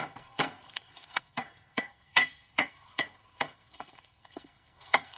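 Steady chopping knocks, about two to three a second, of a blade striking a wooden cutting board, a few with a short ring.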